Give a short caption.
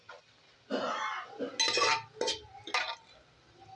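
Steel slotted spoon scraping and clinking against a steel kadhai in about five short strokes, the last one the loudest, as boiled black urad dal is pushed into thick tomato masala.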